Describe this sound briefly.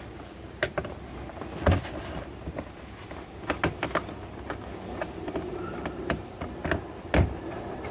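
Plastic push-in retainer clips and the plastic wheel-well splash liner being handled and pressed into place by hand: scattered small clicks and taps, with a few louder snaps spread through.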